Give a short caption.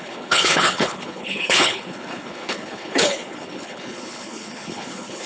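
Metal cookware and utensils clanking on a stovetop as a pan is set up for shallow frying.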